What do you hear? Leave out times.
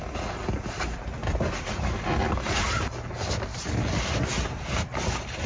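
Camo seat cover being pulled and worked over a truck seat: quiet, irregular rustling and scraping of the cover against the seat, with an occasional sharper knock.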